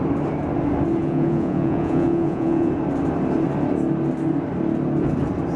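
Electric tram running at a steady speed, heard from inside the car: a steady motor hum over the rumble of the wheels on the rails.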